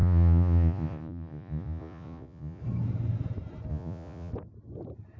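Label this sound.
wind noise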